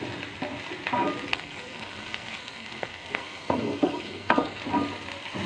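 Carrot and green bean strips sizzling as they stir-fry in a pan, with a spatula scraping and knocking against the pan at irregular moments.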